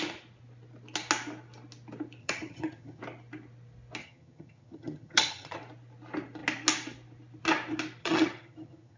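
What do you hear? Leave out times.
A clear plastic bottle crackling and clicking as it is worked through a handheld bottle cutter and sliced into a long strip.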